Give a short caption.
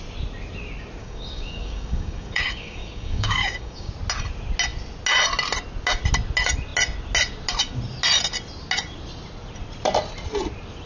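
A metal spoon clinking and scraping against a porcelain plate as food is scraped off it into a steel pan.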